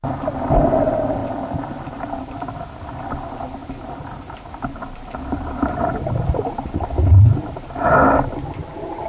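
Muffled underwater noise heard through an action camera's waterproof housing as a spearfisher swims, cutting in suddenly just after the start. A deep thump about seven seconds in is the loudest sound, followed at once by a short noisy burst.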